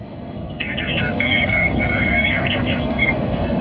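A caller's voice coming thin and tinny through a phone's speaker, over a steady low rumble inside a vehicle cabin.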